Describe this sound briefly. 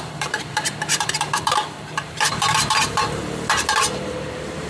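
A metal spoon clinking and scraping against a large stainless-steel pan while rice batter is stirred.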